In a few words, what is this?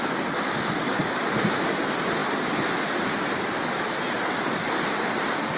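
rushing water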